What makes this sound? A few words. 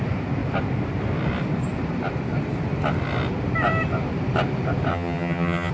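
waterbird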